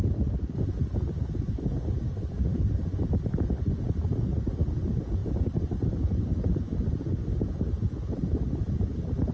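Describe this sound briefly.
Two small electric desk fans running together, a 6-inch Airflo and a 9-inch Challenge high-velocity fan on medium speed. A steady rush of air with gusty buffeting from the airflow hitting the microphone.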